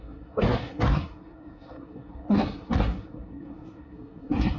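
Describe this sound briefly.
Steel wheels of a Hong Kong Millennium-series double-deck tram knocking over the rail joints as it runs.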